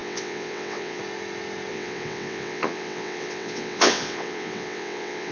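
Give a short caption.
Sharp strikes of nails being driven into wooden siding boards.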